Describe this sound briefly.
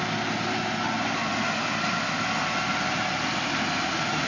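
Heavy diesel engine of a motor grader running steadily under load, with a continuous grinding rumble from the machine working gravel.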